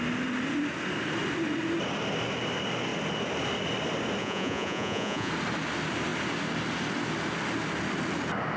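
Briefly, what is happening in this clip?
Tu-95MS bomber's turboprop engines with contra-rotating propellers running on the ground: a loud, steady drone with a low propeller hum.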